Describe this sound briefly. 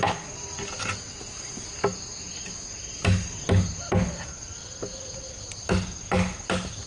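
A wooden club striking a chisel, cutting a rectangular hole into a bamboo pole.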